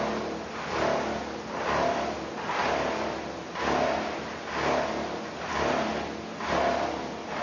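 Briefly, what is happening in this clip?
A PET bottle washing line running.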